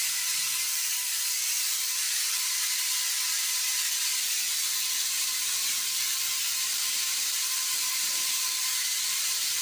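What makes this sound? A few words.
spray gun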